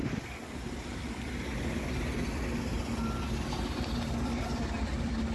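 Road traffic: cars idling and moving slowly in a queued pick-up lane, a low steady rumble with an engine hum. A few short, high beeps sound in the second half.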